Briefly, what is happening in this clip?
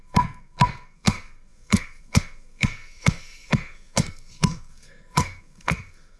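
Batoning: a short log of wood hammering the spine of a fixed-blade knife to split a stick into kindling.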